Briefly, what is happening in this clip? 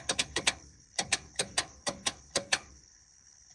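Starter solenoid on a 1976 HX Holden ute's six-cylinder engine clicking in quick bursts of rapid clicks each time the remote starter button is pressed, without the engine cranking over. The owner suspects he may have cooked the starter. Crickets chirp steadily underneath.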